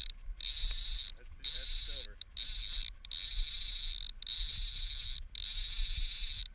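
Fishing reel being cranked, giving a steady high whirring whine that stops and starts several times in short pauses.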